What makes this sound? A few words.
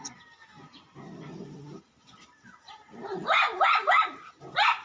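dog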